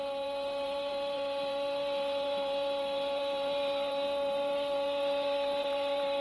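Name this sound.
commentator voice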